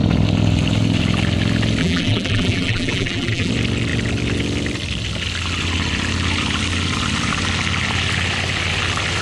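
Oil sizzling in a frying pan as a large whole crappie fries, an even hiss that grows louder about halfway through. A low steady hum underneath dies away about five seconds in.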